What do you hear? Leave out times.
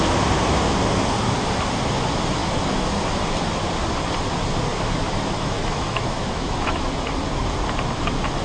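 Rhine Falls' waterfall roaring.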